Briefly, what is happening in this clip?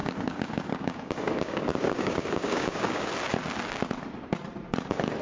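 Röder Blutonium firework battery firing: rapid volleys of sharp cracks and bursts.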